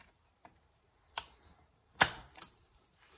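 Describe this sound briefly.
Sparse, irregular clicks and taps of a small hand tool against the small metal fuel door hinge while trying to push out a stubborn hinge pin.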